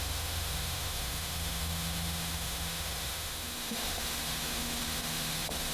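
Minced garlic deep-frying in canola oil on medium heat: a steady, even sizzle of bubbling oil. A light tap of the wooden spatula against the pan about five seconds in.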